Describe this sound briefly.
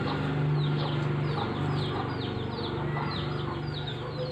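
Birds peeping.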